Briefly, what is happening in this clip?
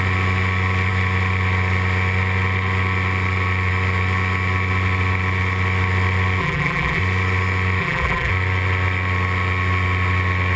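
Paramotor engine and propeller running steadily in flight, one constant pitch with no change in revs.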